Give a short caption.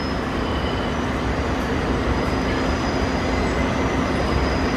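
R46 subway train approaching on an elevated steel structure: a steady rumble that slowly grows louder, with faint high wheel squeals coming and going.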